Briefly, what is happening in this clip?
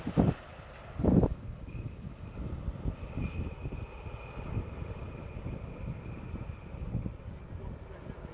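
Jet engines of a Caribbean Airlines Boeing 737-800 on landing approach.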